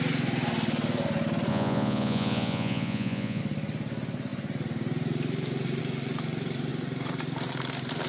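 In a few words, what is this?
motorbike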